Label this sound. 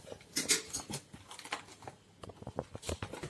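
air nozzle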